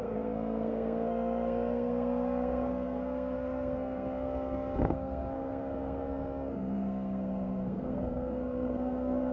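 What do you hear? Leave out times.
Honda CB125T motorcycle's 125 cc parallel-twin engine running steadily while riding.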